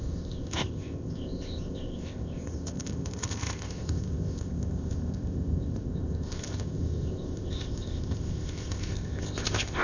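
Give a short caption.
Steady low wind rumble on the microphone, with faint bird calls now and then and a few sharp clicks from handling a baitcasting reel.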